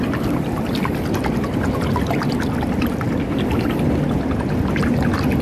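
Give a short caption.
Water splashing and sloshing as a small spatula is swept sideways back and forth through shallow water, a steady wash dotted with many small splashes and drips.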